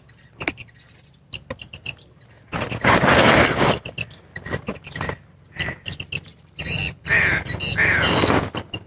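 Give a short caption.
Swiftlets twittering: a dense run of short chirps and clicks, with a few louder bursts of noise.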